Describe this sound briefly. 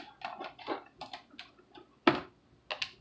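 Hands working the plastic deck and cockpit top of a toy RC jet boat: scattered light plastic clicks and taps with some rustling.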